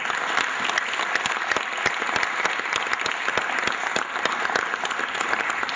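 Audience applause, many people clapping in a dense, steady patter, greeting a speech contestant who has just been introduced. It dies away at the very end.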